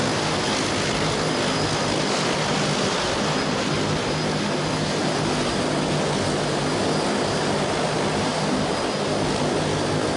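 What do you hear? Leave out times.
Turboprop airliner engines running steadily on the ground: a loud propeller drone made of several steady hum tones, with a thin high whine above it.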